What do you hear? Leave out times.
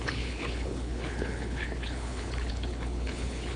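Someone chewing crispy garlic fried chicken, with faint scattered crunches and clicks of the crust.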